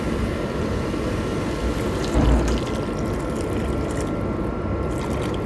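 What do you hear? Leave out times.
Pepper broth poured from a container into a pan of minced chicken and rice, a steady liquid pour and splash.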